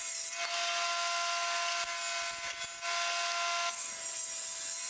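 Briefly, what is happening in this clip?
Table saw on a combination woodworking machine making a series of rip cuts through hardwood boards.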